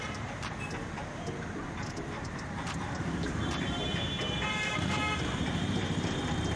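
Road traffic with car horns honking: a short horn toot at the start and another about four and a half seconds in, over steady engine and tyre noise. A heavier engine rumble builds near the end.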